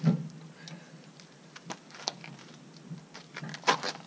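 Sharp metal clicks and clanks at irregular spacing from a long-handled wrench working the large nut on a weight-distributing hitch head as it is tightened, with the loudest click at the very start.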